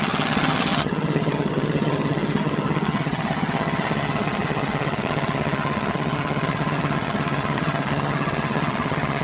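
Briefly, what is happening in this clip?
Portable band sawmill with its engine running steadily.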